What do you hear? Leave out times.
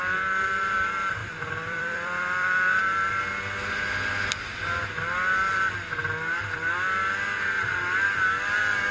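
Snowmobile engine running under way along a trail, its pitch repeatedly rising and falling as the throttle is worked.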